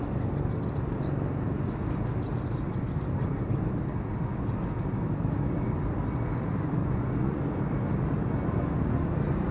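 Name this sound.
traffic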